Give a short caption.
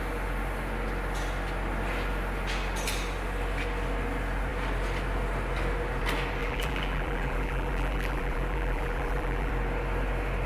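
Shielded metal arc (stick) welding: the electrode's arc crackling and sizzling over a steady low hum, with a few sharp clicks.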